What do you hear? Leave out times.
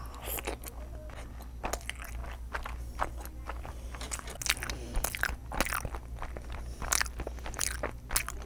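Biting into and chewing fried chicken leg pieces coated in curry: a run of short crunches and mouth clicks, over a steady low hum.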